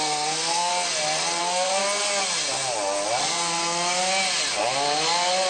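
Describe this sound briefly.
Two-stroke chainsaw cutting into a tipuana tree trunk.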